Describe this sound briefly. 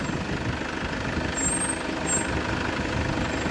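A vehicle's engine running steadily with tyre and road rumble as it drives over a rough, muddy, rock-strewn road, heard from inside the cabin.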